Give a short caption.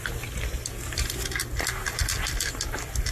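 A cat crunching dry kibble from a ceramic bowl: quick irregular crunches and clicks, over a low steady rumble.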